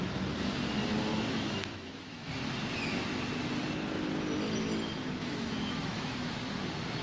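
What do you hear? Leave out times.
Street traffic of motorcycles and minivans, their engines idling and revving up and down.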